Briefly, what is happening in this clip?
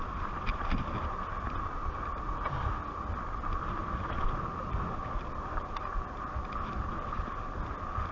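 RadRover electric fat-tire bike ridden at a steady speed on a dirt trail: its 750-watt geared hub motor whines at one constant pitch over the rumble of the tyres on dirt and wind on the microphone. A few sharp knocks from bumps.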